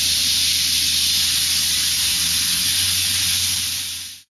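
Steady loud hiss with a low hum beneath it, fading out quickly about four seconds in and cutting to dead silence.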